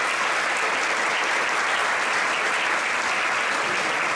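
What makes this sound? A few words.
applause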